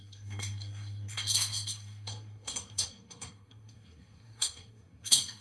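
A hand tool clinking and scraping against metal plumbing fittings set in a tiled wall, a string of irregular short clicks, over a steady low hum.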